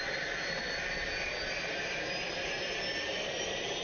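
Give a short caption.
Agusta helicopter's turbine engine spooling up on the ground, heard from the cockpit.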